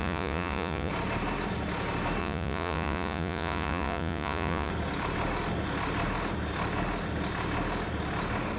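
John Deere 4240's turbocharged six-cylinder diesel engine idling with a steady, loud rumble.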